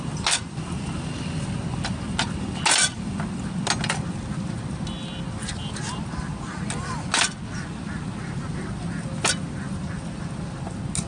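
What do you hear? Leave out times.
Meat cleaver chopping chicken on a round wooden chopping board.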